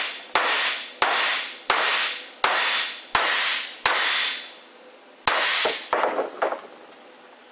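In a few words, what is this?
hammer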